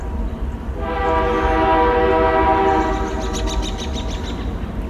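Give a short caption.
Freight locomotive horn sounding two long blasts.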